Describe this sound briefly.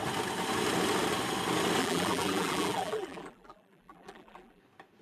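Serger (overlock machine) stitching and trimming the ends of spandex bikini pieces.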